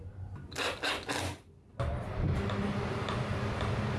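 Plastic scrapes and clicks as a small Victron GX Touch display is pressed and slid into its wall mounting bracket: three quick, loud bursts about a second in. From about two seconds on, a steady low hum with faint ticks about twice a second.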